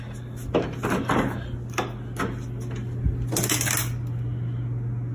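Clicks and knocks of a door's knob and latch being worked and the door swung open, with handling noise, over a steady low hum. The clicking stops about four seconds in.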